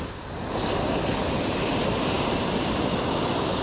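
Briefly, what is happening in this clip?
Ocean surf breaking and washing up the beach, with wind buffeting the microphone.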